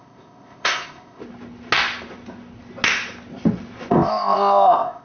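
Three sharp slaps about a second apart, then a lighter knock and another slap followed at once by a short yell from a person.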